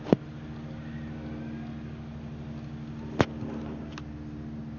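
A steady low mechanical hum made of several held tones, like a motor running, with two sharp clicks about three seconds apart, the first just after the start.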